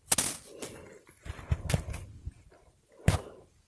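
A series of sharp knocks and scuffs right on a phone's microphone as a puppy mouths and paws at the phone. The loudest knocks come about a third of a second in and just past three seconds in, with softer ones and rubbing in between.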